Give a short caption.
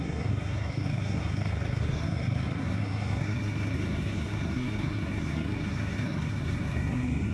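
A motor vehicle's engine running steadily and loudly, a low hum with several steady tones.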